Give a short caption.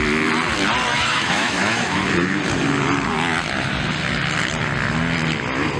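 Several motocross bikes' engines revving hard and easing off as they race around the dirt track, their pitch rising and falling again and again with throttle and gear changes.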